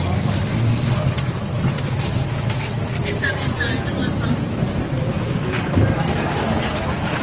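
Steady low background hum with faint voices in the distance, and a brief bird call about three and a half seconds in.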